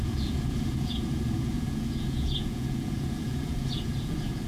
Luttons, UK - distant combine harvesters ... distant thunderstorm ...
distant combine harvesters ... distant thunderstorm ... lavalier mics in a half filled mop bucket ... bird calls from ... house sparrow ... collared dove ... flock of starlings arrive in an adjacent hedge at the end ...
Helperthorpe, Malton, UK, 6 August 2019, 17:25